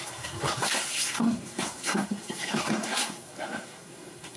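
Plastic bucket being handled and stood upright on a wet concrete floor: a series of irregular knocks with splashing water, dying away in the last second.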